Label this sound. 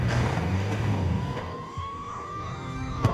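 police siren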